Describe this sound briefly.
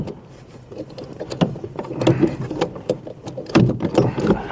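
Scattered clicks, knocks and rattles of hand tools and metal parts being handled under a truck's dashboard, irregular and without a steady rhythm, with quieter stretches between.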